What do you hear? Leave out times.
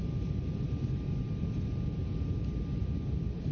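Cabin noise inside an Embraer E190 airliner climbing out after takeoff: the steady low rumble of its GE CF34 turbofan engines and the airflow.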